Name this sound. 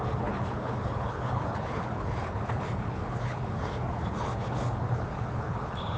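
paintbrush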